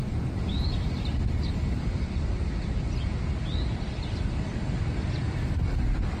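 Small birds giving short, high chirps, several scattered through, over a steady low rumble of outdoor background noise.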